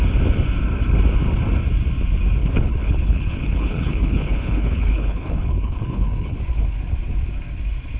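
Wind buffeting a helmet-mounted action camera's microphone over a motorcycle's engine running steadily at low road speed; the rumble eases off a little near the end as the bike slows.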